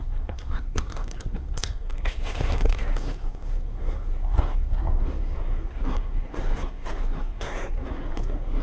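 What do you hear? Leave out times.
Close-miked biting and chewing of a crunchy, pineapple-shaped treat: a dense, irregular run of crisp crunches all the way through.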